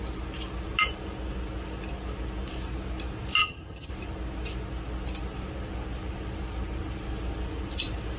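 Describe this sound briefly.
Metal tongs clinking and tapping against ceramic plates as fried dumplings are picked up and moved: scattered sharp clinks.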